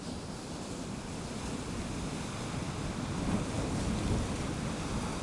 East Pier, Whitby, UK - Mid tide on the slip way ...
Mid tide on the slip way ... lavalier mics clipped to bag ... bird calls from rock pipit and herring gull ...